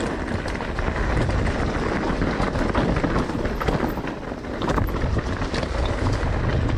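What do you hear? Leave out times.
Specialized Turbo Levo electric mountain bike descending a rough, rocky trail: a constant clatter of tyres, chain and frame over stones, with many short knocks. Wind buffets the microphone.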